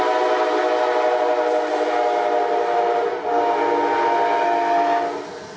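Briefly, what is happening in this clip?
Nathan K5LA five-chime air horn on an Amtrak P42 locomotive sounding a long warning at trespassers on the track.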